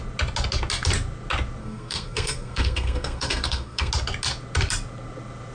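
Computer keyboard typing: quiet key clicks in irregular runs with short pauses, as a password is typed in twice.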